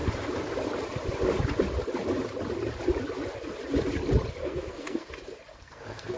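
Water splashing and lapping around a small fishing boat, with a few low knocks against the hull, dying down over the last second or two.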